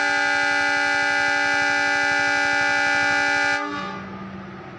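Horn of the ZDM 720 narrow-gauge diesel locomotive sounding one long, steady blast that cuts off about four seconds in, leaving the diesel engine idling.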